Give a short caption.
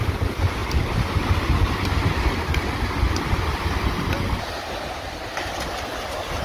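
Small waves breaking and washing up the sand.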